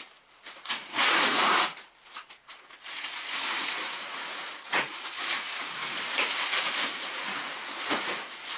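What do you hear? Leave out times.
Cardboard packaging scraping as a box end is opened.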